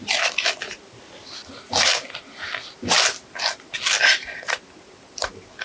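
Hands kneading a ball of bread dough in a wooden bowl: about eight short, irregular pressing and rubbing sounds as the dough is pushed and turned against the wood.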